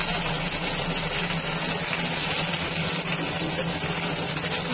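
Bombil (Bombay duck) fish shallow-frying in hot oil in a pan: a steady sizzle, with a few light scrapes of a steel spatula against the pan as the fried fish are lifted.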